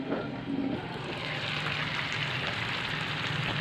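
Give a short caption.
Marinated chicken frying in a Dessini double-sided grill pan.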